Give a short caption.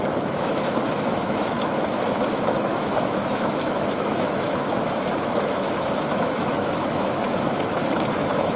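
Steady, even rushing noise like running or splashing water, with no clear pitch and no change throughout.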